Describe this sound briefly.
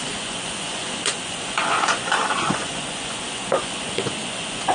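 Straw hand broom sweeping and knocking on wooden floorboards: irregular sharp knocks and clicks.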